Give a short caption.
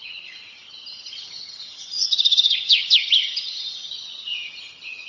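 A songbird singing.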